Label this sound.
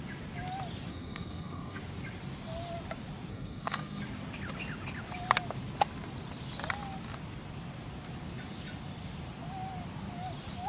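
bird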